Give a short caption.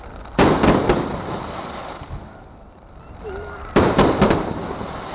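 Aerial fireworks shells bursting.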